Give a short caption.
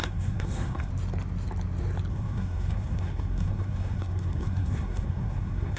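A dog lapping milk from a bowl: quick, irregular wet licking clicks, with a couple of sharper ticks as the tongue hits the bowl. There is a steady low hum underneath.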